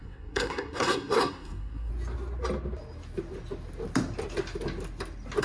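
Metal knocks and clanks from a steel junction box and its conduit nipple being fitted against the wall, with a tool worked on the fitting. There is a quick run of clanks about half a second in and the sharpest single clank about three and a half seconds in.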